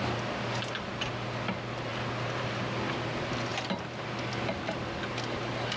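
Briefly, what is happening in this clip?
Steady mechanical hum and hiss in the background with scattered light clicks and knocks of metal parts as an intake manifold is worked down onto the gaskets of a small-block Chevy V8.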